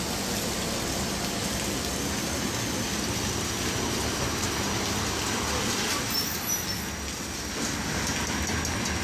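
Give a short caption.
Rain and traffic on a wet street: a steady hiss of tyres running through standing water, with vehicle engines passing.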